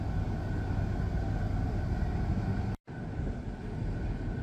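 Steady low rumble of a fishing vessel's diesel engine idling in the lock chamber, with a faint steady whine above it. The sound cuts out for an instant about three seconds in.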